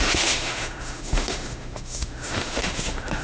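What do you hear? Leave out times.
Handling of a vinyl LP jacket and paper inner sleeve.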